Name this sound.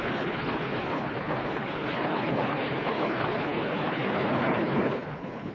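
surf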